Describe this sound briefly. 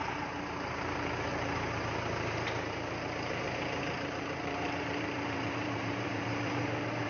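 Mahindra 4025 4WD tractor's diesel engine running steadily as the tractor is driven slowly.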